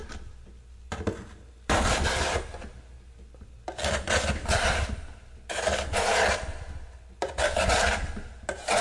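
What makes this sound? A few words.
ice scraping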